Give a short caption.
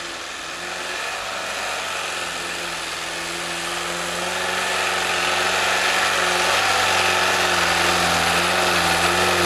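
UAZ-469 off-roader's engine pulling steadily through deep snow, growing louder as it comes closer.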